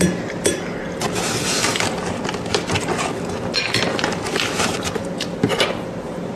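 Scattered light clicks and clinks of kitchenware: a plastic measuring spoon tapping a stainless steel saucepan and small glass prep bowls being handled on a countertop. A brief soft hiss about one and a half seconds in.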